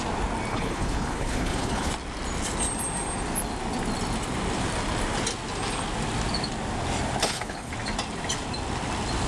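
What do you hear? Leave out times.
Road traffic passing close by at a junction: cars and SUVs driving past, with engine noise and tyre rush on asphalt.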